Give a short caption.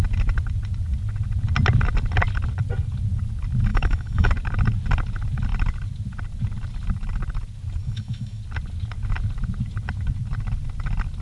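Vehicle driving fast over a rough dirt track, heard from inside the cab: a heavy low rumble of tyres and suspension, with frequent knocks and rattles as it jolts over ruts and rocks.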